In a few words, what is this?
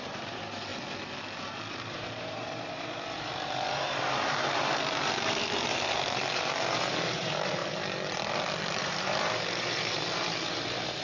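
race car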